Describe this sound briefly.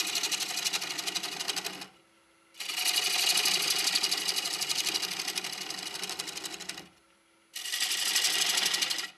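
A power tool motor starting and stopping in a string of short bursts.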